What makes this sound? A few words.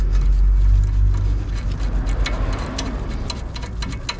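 passing vehicle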